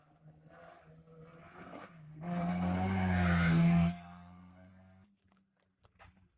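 Rally car passing flat out on a special stage: its engine note builds as it approaches and is loudest with a rushing noise for about a second and a half as it goes by close, about two and a half seconds in. The sound then drops suddenly to a lower engine note that fades away.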